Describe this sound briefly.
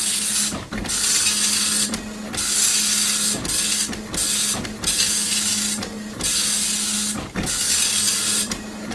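Dot-matrix printer printing.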